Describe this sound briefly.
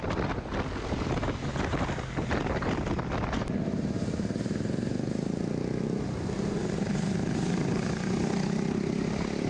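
Honda Forza 300 scooter's single-cylinder engine running while riding, with wind rushing over the camera microphone.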